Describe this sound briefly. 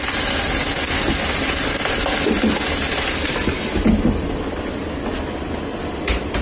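Minced pork and preserved vegetables sizzling in a nonstick wok, with the spatula scraping and tapping as the meat is spread out.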